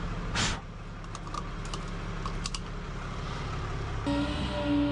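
Steady rumble of a vehicle engine running, with a short hiss about half a second in and a few light clicks; about four seconds in a steady humming drone starts abruptly over the rumble.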